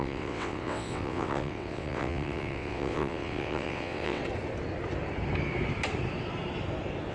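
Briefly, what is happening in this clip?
Sailcloth of a jib rustling as it is handled and rolled up, with several sharp taps and knocks.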